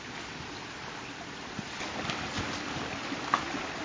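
Shallow stream trickling over rocks: a steady hiss of running water, with a few light clicks and one sharper knock about three and a half seconds in.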